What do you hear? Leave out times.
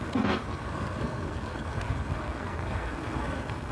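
Steady rush of wind and road noise from a moving motorcycle, heard on the rider's camera microphone.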